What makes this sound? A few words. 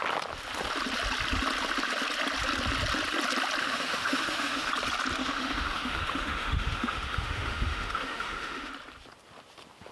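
creek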